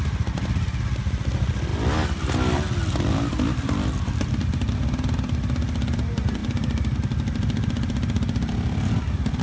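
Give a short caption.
Trials motorcycle engine running low and steady, with short rising-and-falling throttle blips a few times through as the bike is worked over rocks.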